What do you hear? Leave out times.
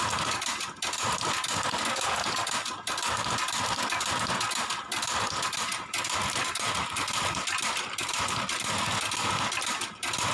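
Semi-automatic cashew cutting machine running.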